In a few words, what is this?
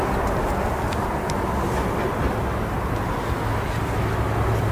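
car engine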